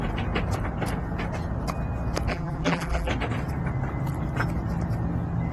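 Chickens pecking: a run of sharp, irregular taps and clicks over a steady low rumble.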